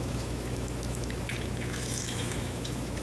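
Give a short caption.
Lemon half squeezed by hand over a bowl of guacamole: faint scattered small clicks of juice and rind. Otherwise near silence over a steady low hum.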